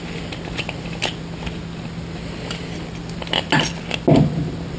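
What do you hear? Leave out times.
Metal tool parts being handled and fitted together: a steel bolt, a pipe spacer, washers and bronze thrust bearings slid and threaded onto a C-clamp's screw, giving scattered light clicks and short scrapes.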